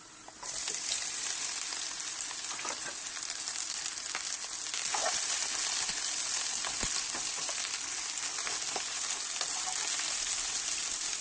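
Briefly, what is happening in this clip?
Sliced onions dropping into hot oil in a frying pan and sizzling, stirred with a spatula that clicks and scrapes against the pan.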